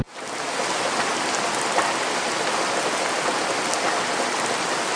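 A steady, even hiss like rain, with faint scattered ticks, starting abruptly about a third of half a second in when the previous sound cuts off.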